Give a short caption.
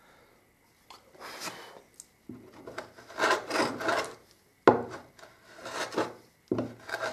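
Wooden rebate plane cutting a rebate along the edge of a wooden tabletop by hand: short, quick scraping strokes in runs as the blade takes shavings.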